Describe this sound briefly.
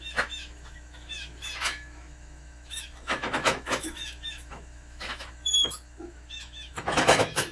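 Scattered metal clinks and knocks with a few short squeaks as a steel three-point hitch receiver drawbar is worked onto the tractor's lower lift-arm pins.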